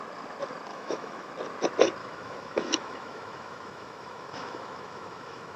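A few short splashes and sloshes of water as a hand scoop net is pushed through the river shallows, the loudest a little under two seconds in, over a steady faint hiss.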